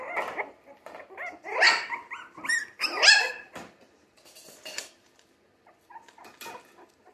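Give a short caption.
Three-week-old Jack Russell terrier mix puppies playing, giving short, squeaky growls, whimpers and yips in scattered bursts, with gaps of quiet between.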